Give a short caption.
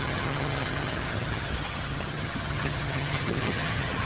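Off-road 4x4 vehicle driving with its engine running at low revs, the engine note shifting slightly, under a steady rushing noise.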